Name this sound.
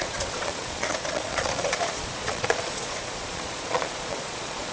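clicks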